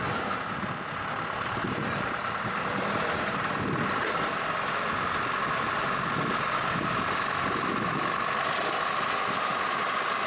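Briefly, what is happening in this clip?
Engine of a homemade tracked rice carrier, built from a converted rice harvester, running steadily under load as it crawls over ramps and through mud. A steady high whine runs through it, and there are occasional knocks from the tracks and frame.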